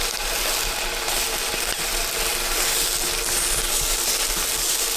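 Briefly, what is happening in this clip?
Skewered meat and vegetables (shashlik) sizzling steadily over hot charcoal on a grill, with scattered small pops.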